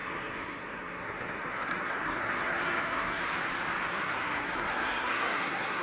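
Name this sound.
jet engine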